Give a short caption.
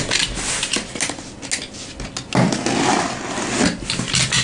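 Sealed cardboard case being opened by hand: tearing and crinkling.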